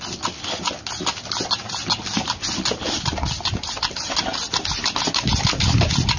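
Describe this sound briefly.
A boxer dog snapping at a jet of water from a toy squirt gun, with a fast run of clicks.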